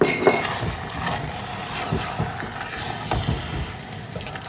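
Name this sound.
stirring pot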